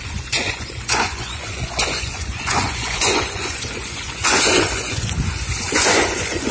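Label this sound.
water splash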